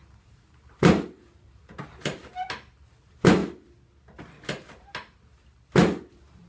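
Padded chiropractic treatment table knocking and thudding under downward thrusts on a patient's back during a spinal adjustment: three heavy thumps about two and a half seconds apart, with lighter knocks and a brief creak between them.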